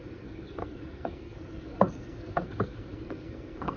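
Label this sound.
kayak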